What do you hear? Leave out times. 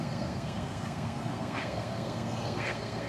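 Ducks quacking on and off, with short high bird chirps above and a steady low hum underneath.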